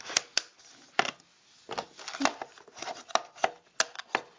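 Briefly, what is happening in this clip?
Small plastic storage boxes of rubber bands being handled: irregular plastic clicks, knocks and rubbing, many of them sharp.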